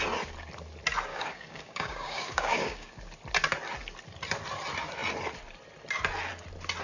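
Metal spoon stirring and scraping through a thick meat curry in a metal cooking pot, in repeated strokes, with the spoon knocking against the pot a few times. The spiced gravy sizzles lightly underneath as freshly added ground masala is mixed in and fried into the meat.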